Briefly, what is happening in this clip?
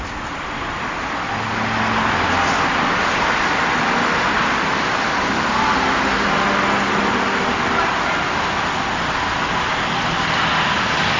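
Road traffic noise with a vehicle passing.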